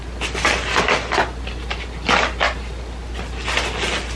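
Small makeup product packages being handled: a handful of light knocks and clatters as boxes are picked up and set down, then a short rustle.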